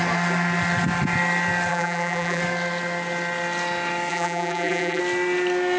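Motor of a radio-controlled model Messerschmitt Bf 109 giving a faint, steady drone that fades as the plane climbs away. Two short knocks about half a second in.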